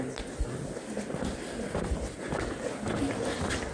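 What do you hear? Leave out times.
Footsteps walking on a paved trail, with the faint voices of other people talking.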